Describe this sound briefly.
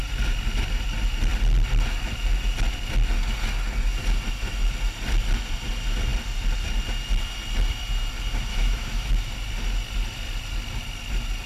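Motorcycle riding along a road with heavy low wind rumble on the microphone and a faint steady whine slowly falling in pitch.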